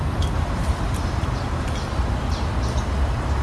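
A few faint, short bird chirps scattered through a low, steady background rumble of outdoor ambience.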